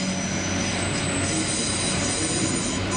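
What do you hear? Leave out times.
A train moving on the rails with high-pitched metallic wheel squeal, over a low steady engine hum.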